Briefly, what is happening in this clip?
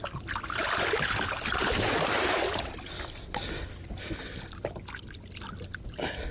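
Lake water splashing and sloshing at the side of the boat as a hooked musky is worked into a landing net. The splashes come in uneven bursts.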